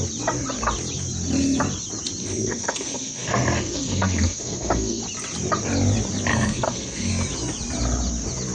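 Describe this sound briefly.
Chickens clucking again and again, with many small clicks and taps and a steady high-pitched hum behind them.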